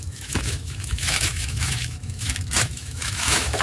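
Thin plastic polybag crinkling and tearing in a run of irregular rustles and crackles as it is pulled off a nursery plant's root ball, with loose potting soil shifting.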